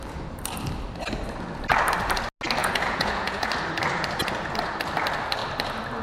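Table tennis ball ticking sharply against the bats and the table in a rally. The sound cuts out completely for a split second near the middle.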